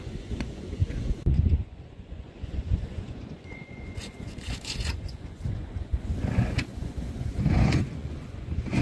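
Wind buffeting a phone's microphone outdoors, an uneven low rumble, with a few brief rustles and scrapes of handling; the loudest comes near the end.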